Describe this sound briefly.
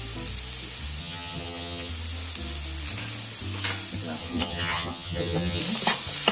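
Potato and sweet potato cubes sizzling in oil in a kadhai.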